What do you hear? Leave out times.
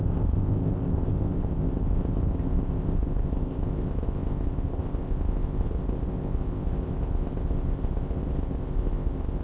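Harley-Davidson Sport Glide's V-twin engine running steadily at highway cruising speed, mixed with wind rush on the handlebar-mounted camera's microphone.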